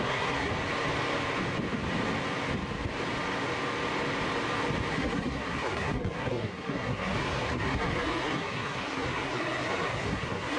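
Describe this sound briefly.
Steady rushing wind noise with faint steady hums underneath.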